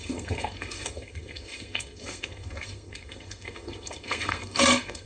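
Fried whole potatoes sliding off a steel plate and dropping into thick masala gravy in a kadhai, with soft wet plops. A sharper knock on the pan comes near the end.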